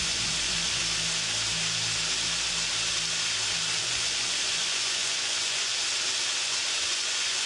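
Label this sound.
shower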